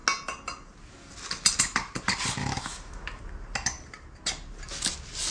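Irregular clicks and scrapes of metal pistons being handled and set into the bores of a new Yamaha XJR1300 cylinder block, coming in short clusters.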